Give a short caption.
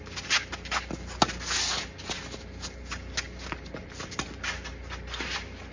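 A tennis rally: sharp racket-on-ball strikes and ball bounces.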